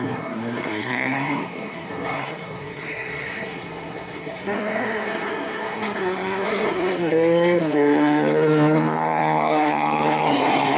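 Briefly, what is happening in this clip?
Folkrace cars' engines revving hard on a snowy dirt track, with the engine note rising and falling.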